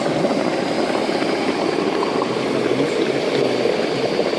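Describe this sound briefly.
Volcanic mud pools bubbling steadily: a dense, continuous popping and gurgling of hot grey mud and water.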